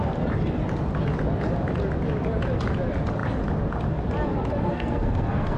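A marathon runner's footsteps on cobblestones in a steady running rhythm, with spectators' voices along the course and a low wind rumble on the microphone.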